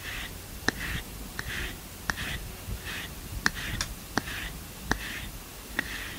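A grooming brush stroking through a cat's fur: faint, rhythmic swishes about one and a half times a second, with scattered sharp little clicks between them.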